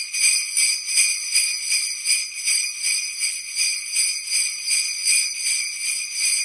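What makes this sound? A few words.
sleigh bells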